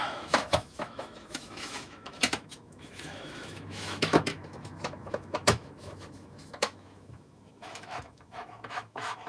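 Handling noise of an airbrush being taken out of its plastic case and laid on a cutting mat: rubbing and rustling with scattered clicks and knocks, the sharpest about two, four, five and six and a half seconds in.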